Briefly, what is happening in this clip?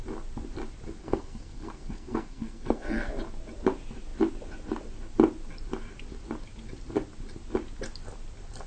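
Close-up chewing and crunching of dark grey edible clay: irregular crisp crunches as pieces are bitten and ground between the teeth, with no pause.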